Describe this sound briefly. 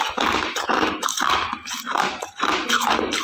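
Packed crushed ice being bitten and chewed: dense, crackling crunches in quick runs.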